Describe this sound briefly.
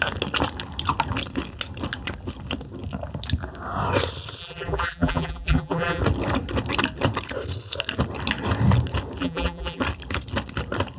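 Close-miked slurping and wet chewing of spoonfuls of cold damselfish mulhoe, raw fish slices in a doenjang soup: dense mouth clicks and smacks, with a few longer slurps.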